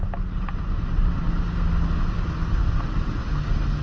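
Wind buffeting an action camera's microphone and water rushing past an inflatable banana boat being towed at speed, with the steady low drone of the towing motorboat's engine underneath. A few short knocks in the first second.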